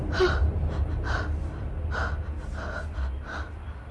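A person breathing hard in quick gasps: about five sharp breaths a little under a second apart, growing weaker, over a low rumble that fades away.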